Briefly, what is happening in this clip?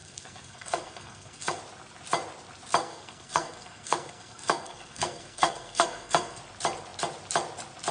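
Cleaver chopping green leaves on a bamboo cutting board.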